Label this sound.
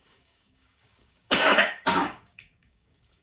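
cough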